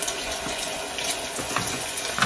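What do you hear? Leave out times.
Fish-ball paste cooking in a pot on the stove, a steady hiss with crackles, while a spoon scrapes and clinks as more paste is scooped from the container and dropped in. Sharp clinks stand out a few times over the hiss.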